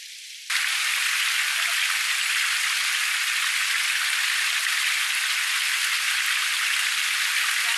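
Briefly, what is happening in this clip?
Small waterfall splashing down a rock face: a steady rush of falling water.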